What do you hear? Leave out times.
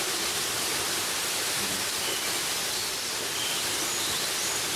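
Tall waterfall: a steady, even rush of falling water with no change in level. A few faint high bird chirps sound now and then above it.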